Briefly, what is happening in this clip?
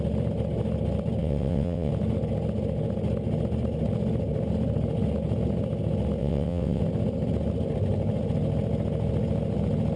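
Supercharged drag-racing funny car engine idling steadily and loudly at the starting line, heard from a camera mounted on the car right beside the blower.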